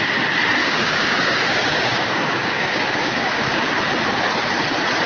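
Small waterfall's water rushing steadily over rock ledges, a continuous even rush.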